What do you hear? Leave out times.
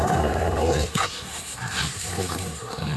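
Dogs growling while tugging on a rope toy.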